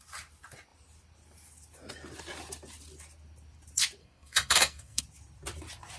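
Cardboard crackling as it is folded down, then blue duct tape pulled off the roll with several loud rips about four to five seconds in.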